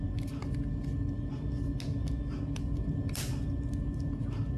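Plastic clips of a Redmi 2 smartphone's rear housing snapping into place as thumbs press it back onto the phone. Faint small clicks, a clearer one about two seconds in, and one sharp loud snap a little past the middle.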